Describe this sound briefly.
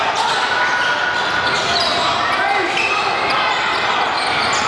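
Busy gymnasium during a basketball game: a basketball bouncing on the hardwood, sneakers squeaking, and many voices talking and calling out across the echoing hall.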